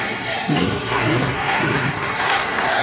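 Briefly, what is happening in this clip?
Live game sound in a school gym: a basketball bouncing on the hardwood court in repeated sharp thuds, sneakers squeaking in short bursts, and unclear shouting from players and spectators, all echoing in the hall.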